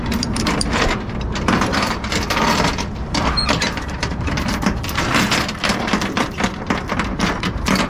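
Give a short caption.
Steel transport chain clinking and rattling, links knocking together and against a metal trailer deck, as it is pulled and hooked onto a lever chain binder by gloved hands.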